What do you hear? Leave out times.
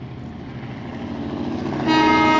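Two NZR DA-class diesel-electric locomotives (EMD 567 V12 two-stroke engines) approaching and passing with a carriage train.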